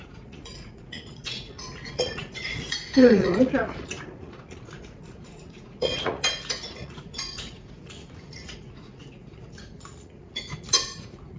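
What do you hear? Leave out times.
Metal forks scraping and clinking on ceramic dinner plates during eating, with scattered light clicks and a few louder knocks.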